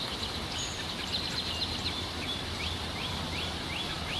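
A bird calling a run of short, repeated rising notes, quickening to about three a second in the second half, over a faint low steady rumble.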